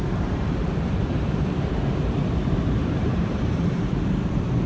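Car-wash tunnel air dryers blowing a loud, steady rush of air over the car, heard from inside the cabin.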